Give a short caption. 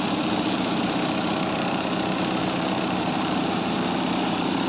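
DTS-30 dynamic track stabiliser running on the rail: a loud, steady machine drone from its diesel engine and vibrating stabilising units, with a constant low hum and a hiss-like band above it.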